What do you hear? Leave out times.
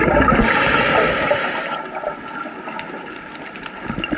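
A scuba diver breathing through a Mares regulator, heard underwater.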